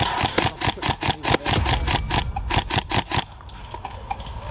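Airsoft gunfire: a rapid, irregular string of sharp cracks, several a second, which stops about three seconds in.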